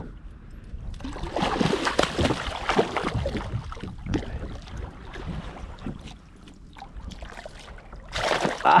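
Water splashing and sloshing at a fishing kayak's side as a hooked largemouth bass is fought to the boat: a longer spell of splashing starting about a second in, and a short louder splash near the end.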